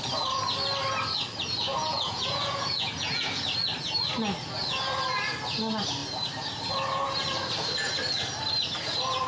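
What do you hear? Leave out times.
Chickens clucking, over a continuous stream of fast, high peeping calls.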